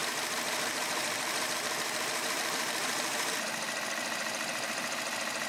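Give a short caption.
Bugatti Type 49's straight-eight engine running at a steady idle.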